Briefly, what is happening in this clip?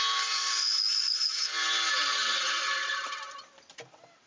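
Bandsaw running and cutting through wood with a steady hum and rasp.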